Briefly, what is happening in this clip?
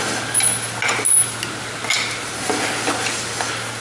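Irregular light metallic clicks and taps of a screwdriver picking at the filter-neck seal inside a 4L60E automatic transmission case, trying to crush its edge in to pry it out.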